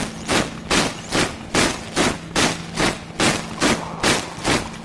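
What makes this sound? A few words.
rhythmic pulses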